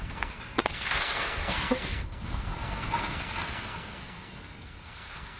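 Skis sliding on snow and over park rails, with a sharp knock about a second in, over a steady low rumble.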